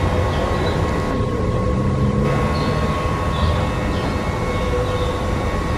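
Steady low outdoor rumble under a faint constant hum, with a few faint short high chirps.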